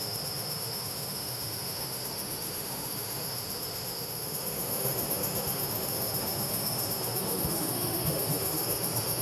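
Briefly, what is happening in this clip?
A chorus of insects, crickets among them, trilling steadily, with a faster, very high pulsing chirp that comes in and drops out a few times.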